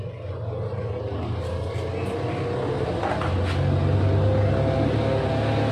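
An engine running steadily with a low hum, growing gradually louder, with a few light clicks in the middle.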